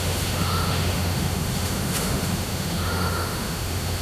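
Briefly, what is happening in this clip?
Outdoor ambience in a meadow: a steady thin high-pitched tone over a low steady rumble, with a few faint short high notes.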